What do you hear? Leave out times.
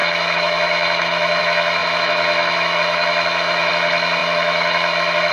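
CNC vertical mill.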